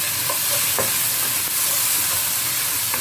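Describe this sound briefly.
Shallots, garlic, ginger and curry paste frying in oil in a nonstick wok, a steady sizzle, stirred with a wooden spatula.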